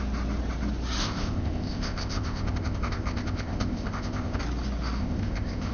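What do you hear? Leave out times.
Fine tip of a Promarker alcohol marker scratching across paper in rapid short strokes while shading.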